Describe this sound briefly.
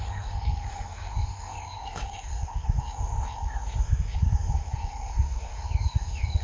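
Bush ambience: a steady insect chorus with scattered short bird chirps.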